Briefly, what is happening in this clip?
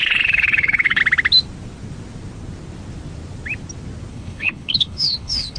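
Domestic canary singing.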